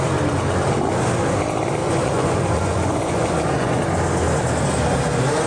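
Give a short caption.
Kawasaki Ninja RR 150 two-stroke motorcycle engines running loudly, the pitch wavering up and down a little as the throttle moves.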